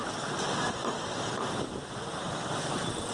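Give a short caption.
A few sharp knocks of a butcher's cleaver chopping mutton on a wooden chopping block, over a steady background hiss.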